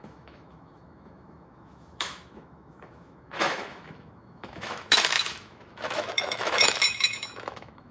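Dry cat kibble rattling in its container and clattering onto a plate, in several short bouts. The loudest and longest bout comes a little past the middle, with a ringing clatter.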